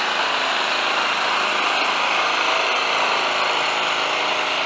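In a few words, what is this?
boat engine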